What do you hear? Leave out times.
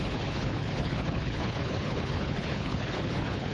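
Steady wind rushing over the microphone aboard a boat on open lake water, with water noise and a low, even rumble beneath it.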